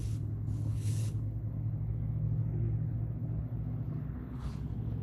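Aerosol spray can hissing in short bursts, twice in the first second and a half and once more near the end, over a steady low hum.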